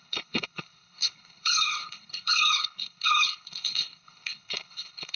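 Squeaky toy squeezed in a poodle's mouth, squeaking three times about a second apart; each squeak is a short pitched squeal that dips slightly at the end. A soft thump follows just after the third squeak.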